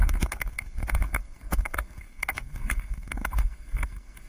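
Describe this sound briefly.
Mountain bike rattling and clattering over a rough dirt singletrack on a descent: a dense, irregular run of knocks and jolts over a low rumble.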